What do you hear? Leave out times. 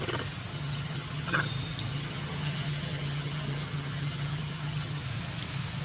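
Steady outdoor background.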